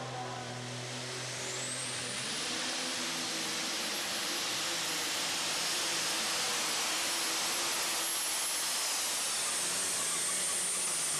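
Modified pulling tractor's engine at full throttle under load, pulling the sled: a loud, steady roar with a thin high whine that comes in about one and a half seconds in and drops near the end, when the engine noise falls away.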